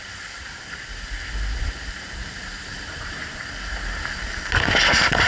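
Skis sliding over groomed snow with a steady hiss and low wind rumble on the microphone; close to four and a half seconds in, a loud rough run of scraping as the ski edges bite into hard-packed snow.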